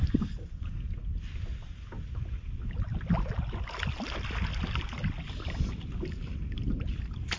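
Wind buffeting the microphone over open water, a steady uneven low rumble, with one brief hissing rush of noise about seven and a half seconds in.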